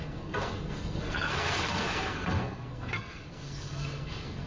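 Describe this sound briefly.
Steel plate and fittings on a pinch plate rolling machine clanking, clinking and scraping as the cone and snubber are shifted between passes.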